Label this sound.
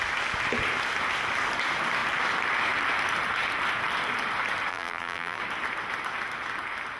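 audience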